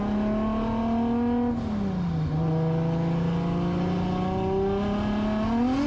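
Nissan 240SX drift car's turbocharged engine pulling hard under acceleration, heard from inside the stripped, caged cabin. The revs climb, drop sharply at an upshift about one and a half seconds in, then climb again through the next gear, rising quickly near the end.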